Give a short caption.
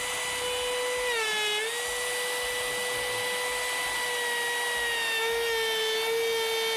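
Compact trim router with a bearing-guided bit trimming the edge of a plywood panel. It runs as a steady high whine that sags in pitch as the bit bites into the wood.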